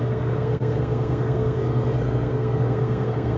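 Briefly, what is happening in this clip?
Steady low electrical hum of a running household appliance or fan, with a faint steady higher tone above it and a couple of faint clicks.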